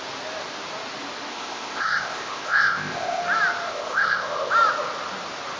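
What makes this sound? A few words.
bird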